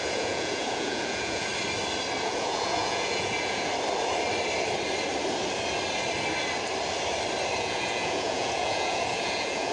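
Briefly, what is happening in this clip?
ČS8 electric locomotive hauling a passenger train through a station at speed.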